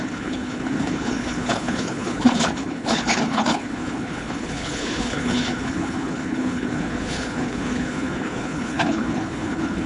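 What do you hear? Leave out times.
HİDROMEK backhoe loader's diesel engine running steadily under work.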